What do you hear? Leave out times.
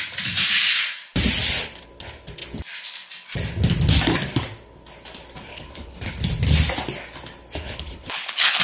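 Mame Shiba Inu playing with a rolling toy ball, in several short loud stretches of scuffling and knocking that start and stop abruptly.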